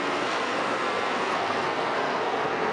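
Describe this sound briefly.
Montreal Metro MR-73 rubber-tyred train pulling out of the station and running off into the tunnel: a steady, loud rolling rumble and hiss from the wheels and motors.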